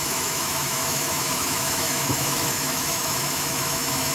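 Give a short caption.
KitchenAid stand mixer with a wire whisk, set to speed 9, beating egg yolks in its stainless steel bowl.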